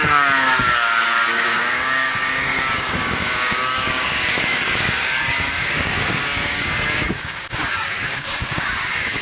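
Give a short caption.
Corded angle grinder with a thin cutting disc slicing slots into a sheet-metal strip, the motor whine wavering and dipping as the disc bites the metal.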